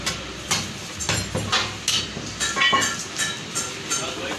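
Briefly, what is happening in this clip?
Butcher's cleaver chopping lamb on a wooden chopping block: many sharp chops at an uneven pace, over a steady low hum.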